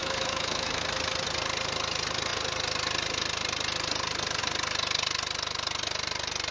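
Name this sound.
tractor engine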